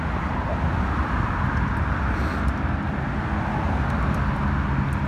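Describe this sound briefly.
Steady road traffic: a continuous rumble and hiss of passing cars' engines and tyres, with a strong deep low rumble throughout.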